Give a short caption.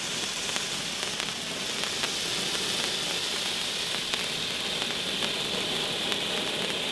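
Comet Feuerdrachen handheld firework fountain burning with a steady hiss, after a few brief clicks.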